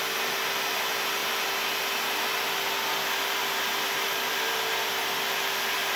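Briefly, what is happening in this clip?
A CNC router's spindle runs steadily while the bit cuts lettering into a board, with a steady whine over the hiss of the dust-extraction vacuum drawing chips through the hose at the bit.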